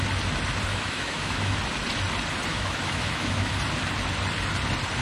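Steady rushing hiss of running water, with a low hum underneath.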